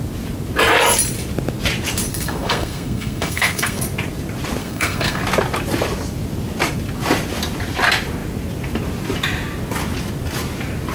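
Household handling noises: a scrape about a second in, then irregular small clicks, rattles and knocks as a door handle and latch are worked and the door is opened.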